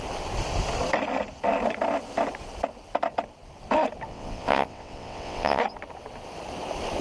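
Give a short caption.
Water rushing and splashing along the hull of a sailboat under way, a steady loud noise broken by frequent brief knocks and short dips in level.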